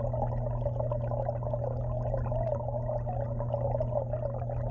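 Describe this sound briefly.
Muffled, steady gurgling rush of circulating aquarium water heard from underwater, with a constant low hum beneath it.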